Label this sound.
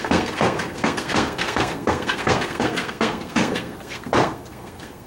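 punching bag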